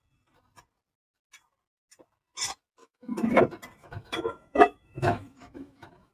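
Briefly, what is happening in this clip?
Spatula scraping and tapping against a kadai while stirring spice powders into an onion-tomato masala.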